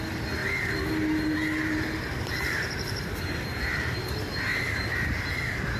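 Crow cawing repeatedly in the background, about eight arched caws at a little over one a second, over a low outdoor rumble.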